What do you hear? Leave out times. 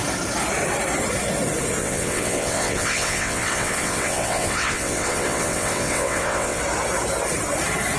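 CNC waterjet cutter (WW5060JEET) cutting a metal plate: the high-pressure water jet gives a steady hiss.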